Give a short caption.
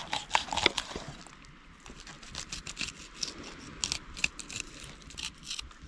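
Knife cutting fillets off a fresh-caught fish: a string of short, irregular, scratchy cutting strokes as the blade works through the flesh.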